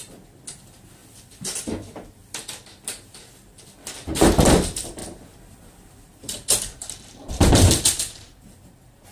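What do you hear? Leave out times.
Scattered clicks and knocks from things being moved about in a room.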